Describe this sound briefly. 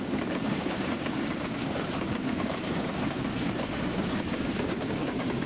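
Pakistan Railways passenger express passing at speed.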